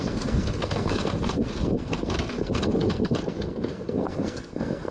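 Enduro dirt bike ridden over rough ground: the engine running under a dense, irregular clatter of knocks and impacts.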